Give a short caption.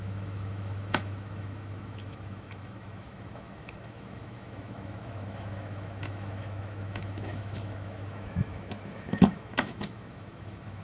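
Scattered small clicks and taps from hands handling a potentiometer module and a plastic solderless breadboard.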